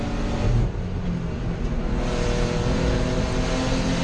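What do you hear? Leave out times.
Spec E30 BMW race car's engine, heard from inside the stripped, caged cabin, revving hard and easing off in turn, its pitch climbing and falling several times.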